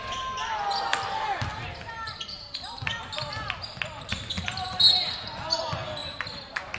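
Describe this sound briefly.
A basketball being dribbled and bounced on a hardwood gym floor during play, with players' and spectators' voices and shouts filling the large gymnasium.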